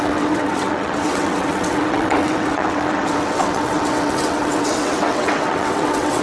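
Steady hum of running heavy machinery with a few sharp metallic clanks, the two loudest about half a second apart midway through.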